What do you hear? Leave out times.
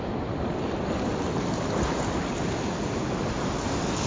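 Sea waves breaking and surf washing through shallow water over rocks. The sound is a steady rush that swells with each incoming wave, several times.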